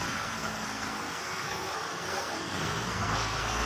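Steady highway traffic noise, joined about three seconds in by the low drone of a truck engine running close by, which grows louder.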